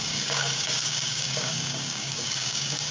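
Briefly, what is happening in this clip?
Onion and minced garlic sizzling in hot oil in a nonstick pan, stirred with a wooden spatula that clicks and scrapes against the pan now and then. A faint low hum runs underneath.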